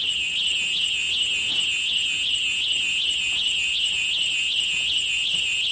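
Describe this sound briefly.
Railroad crossing bell ringing continuously in a rapid, even, warbling trill over a low rumble.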